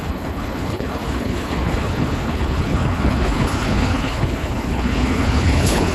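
Outdoor city street noise picked up by a handheld phone microphone while walking: a low, uneven rumble with a steady hiss above it, growing slightly louder over the first couple of seconds.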